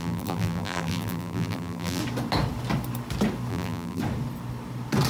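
Room tone: a steady low hum with a few scattered soft clicks and knocks. The loudest knock comes about five seconds in.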